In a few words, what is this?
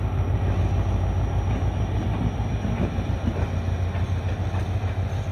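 diesel locomotive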